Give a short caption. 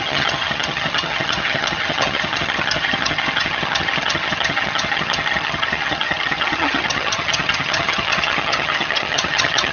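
Kubota RD65 single-cylinder diesel engine on a hand tractor running steadily under load with a rapid, even beat as the tractor works through a flooded rice paddy.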